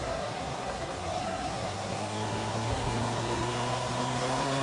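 Exhaust note of a Subaru Impreza hatchback 1.5i-S's 1.5-litre flat-four (boxer) engine, running with its engine speed rising slowly and its sound growing a little louder.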